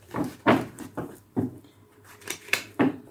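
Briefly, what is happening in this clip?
A deck of reading cards being shuffled and handled by hand.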